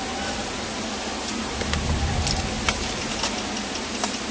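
Scattered light clicks and taps from hands handling laptop parts, over a low steady rumble.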